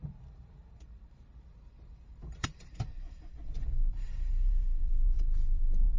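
Car cabin noise while driving on a wet road: a low rumble, broken by two sharp clicks about two and two and a half seconds in. After that, a much louder deep rumble builds from about three and a half seconds in and holds.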